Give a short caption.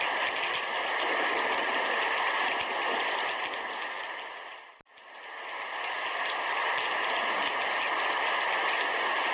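Heavy rain pelting a roof in a steady, dense patter.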